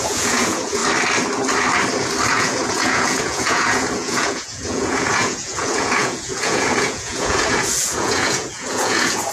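Hand milking a cow: milk squirting in rhythmic hissing streams into a plastic container, about one and a half squirts a second, strongest in the first half.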